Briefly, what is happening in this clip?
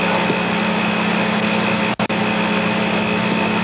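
Open air-to-ground radio channel from Apollo 10: steady static hiss with a constant low hum and faint steady tones.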